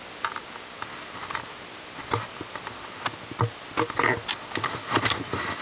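Fishing rod and reel being handled: a scattered string of sharp clicks and taps. The loudest come between about one and a half and five seconds in.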